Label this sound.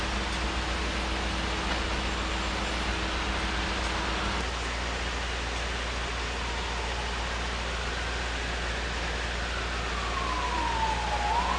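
siren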